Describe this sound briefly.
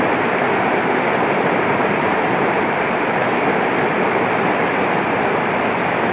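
A fast mountain stream rushing and splashing over rocks in a steady, even roar of white water.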